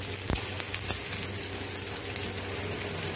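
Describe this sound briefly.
Vegetable omelette frying in hot oil in a pan: a steady crackling sizzle with spatula scrapes.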